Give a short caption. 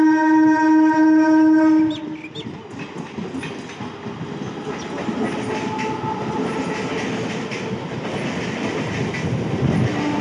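Electric multiple-unit suburban local train sounding its horn in a short blast.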